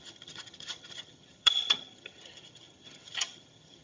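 Light metallic clinks and knocks of a V-twin engine's valve cover and its hardware being handled during removal, with one sharp ringing clink about two seconds in and a few softer taps after it.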